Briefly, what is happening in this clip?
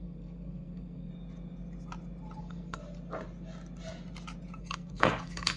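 Small hard-plastic clicks and knocks from an action camera being worked out of its snug plastic frame by hand.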